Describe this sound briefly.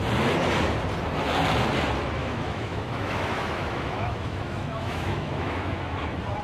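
Wind noise on the microphone, swelling and easing, over a background of people talking.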